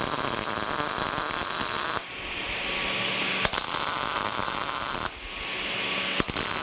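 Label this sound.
MIG welder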